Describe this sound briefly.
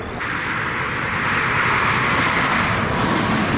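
Airbus A380 jet engines as the airliner rolls out along the runway after landing.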